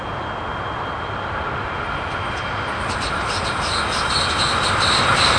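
A train approaching and growing steadily louder. From about halfway through, a high-pitched, rapidly chattering hiss from the rails builds up ahead of it.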